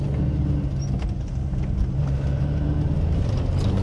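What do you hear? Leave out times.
Car engine and road noise heard from inside the cabin while driving, the engine note rising and falling as the car speeds up and slows.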